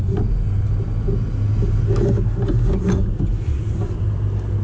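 Loud steady low rumble, with a few light knocks and rattles about two and three seconds in.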